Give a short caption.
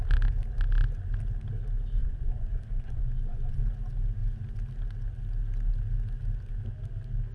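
Low, steady rumble of an Audi driving on a snow-covered ice track, engine and tyre noise heard from a camera mounted outside on the car's body.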